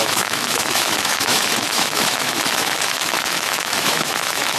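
Steady rain falling, with many sharp, irregular drop taps close to the microphone.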